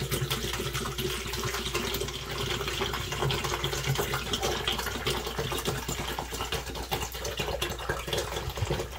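Vinegar pouring in a steady stream from a plastic bottle into a plastic mixing container, splashing as the container fills. Near the end, as the bottle is tipped nearly upside down and empties, the flow turns uneven and glugs.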